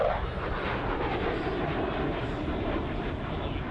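Douglas A-4 Skyhawk jet flying overhead in a banked turn with its air brakes out, its engine making a loud roar. A higher tone in the roar drops away within the first half second, leaving a steady rushing roar.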